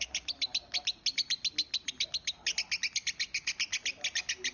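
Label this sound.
lovebird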